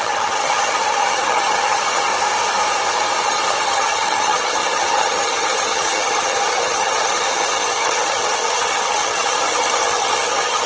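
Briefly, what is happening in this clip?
Kaffelogic fluid-bed coffee roaster running, its fan blowing hot air up through the tumbling beans in a steady whoosh with a faint hum.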